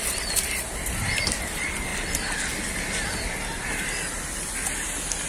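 Birds calling, many short repeated calls over a steady outdoor background hiss.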